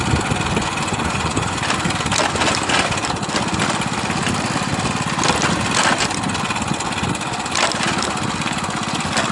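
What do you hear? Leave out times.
Small vehicle engine running steadily under way on a rough dirt lane: a continuous low rumble broken by scattered sharp knocks and rattles.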